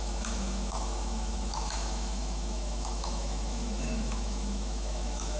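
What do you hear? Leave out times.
Laptop keyboard typing.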